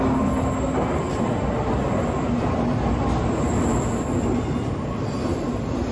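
Tokaido Shinkansen train pulling in alongside the platform, its cars rolling past in a steady rush of wheel and air noise as it slows to stop.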